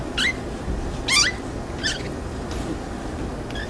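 Siamese kittens giving short, high-pitched squeaking mews while play-wrestling: three clear calls in the first two seconds, then fainter ones near the end.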